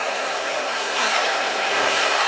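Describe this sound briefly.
Gas torch flame running steadily as it heats the small end of a connecting rod, expanding it for a press fit onto the wrist pin.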